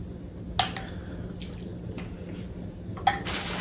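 Mostly quiet, with a soft clink of a spoon against a ceramic soup bowl about a second in, then a short wet slurp of pho broth and noodles from the spoon near the end.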